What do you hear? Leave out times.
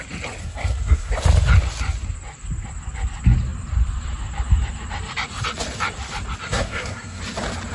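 A dog panting close by, over a low rumble of wind and handling on the microphone.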